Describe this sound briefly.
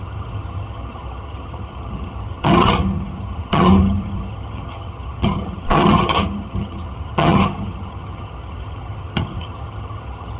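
Knife blade chopping through salted pig tail onto a bamboo cutting board.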